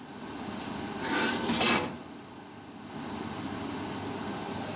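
A brief louder noise that swells and stops about two seconds in, then a steady mechanical hum.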